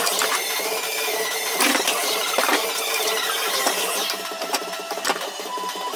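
Irregular clicks, knocks and rattles of an Evolution Rage-B circular saw being handled while switched off, its guard lever and adjustments worked by hand.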